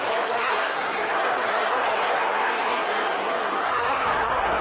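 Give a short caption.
Airbus A319 jet airliner on approach and landing.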